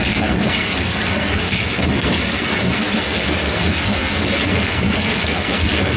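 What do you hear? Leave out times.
Heavy summer rain falling steadily on paving and tiled roofs, with a low rumble underneath.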